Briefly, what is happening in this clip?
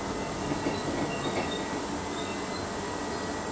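Interior of a London Underground District Line D Stock train running on the track: a steady rumble with light clicks from the wheels and rails.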